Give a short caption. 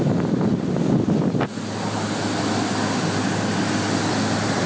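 Wind buffeting the microphone over the rush of water and engine of a motor yacht running fast.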